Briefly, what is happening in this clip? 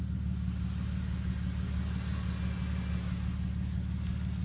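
Jeep Wrangler's V6 engine idling steadily, with a few brief light clicks over it.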